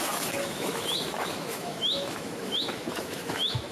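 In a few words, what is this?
bird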